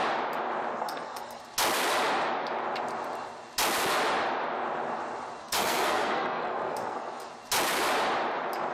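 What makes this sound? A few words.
pistol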